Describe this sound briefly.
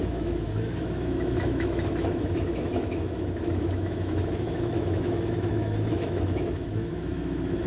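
John Deere 450J crawler dozer's four-cylinder diesel running steadily at working speed, with the clanking of its steel tracks, as it rakes through stumps and brush.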